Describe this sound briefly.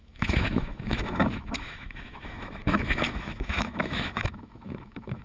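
Scattered knocks, clicks and rustling as the plane with the camera on it is handled.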